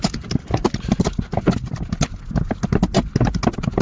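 A metal fork clicking and scraping against a glass mixing bowl in quick, uneven taps as pâté is mashed into butter.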